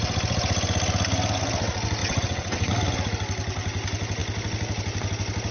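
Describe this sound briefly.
Small motorcycle engine running steadily close by, its pitch wavering a little early on.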